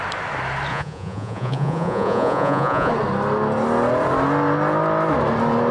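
BMW M2's turbocharged straight-six through a Fi Exhaust valvetronic catback, accelerating hard: after a second or so of rushing road noise, the engine pitch climbs steeply, drops at an upshift about two and a half seconds in, climbs again, and drops at a second upshift near the end. Heard from inside the cabin.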